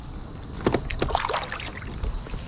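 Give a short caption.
A steady high-pitched chorus of insects.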